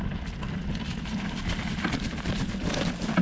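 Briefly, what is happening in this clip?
Surly Krampus mountain bike rolling over a rocky, leaf-covered trail: wide knobby plus-size tyres crunching over loose stones and dry leaves, with frequent small clicks and knocks over a steady low rumble.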